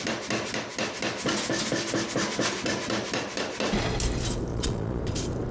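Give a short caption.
Blacksmith forging hot steel: a few ringing hand-hammer blows on the anvil.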